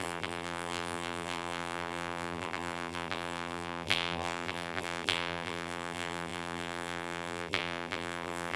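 Chalk writing on a chalkboard: irregular sharp taps and light scrapes as letters are formed, over a faint steady room hiss.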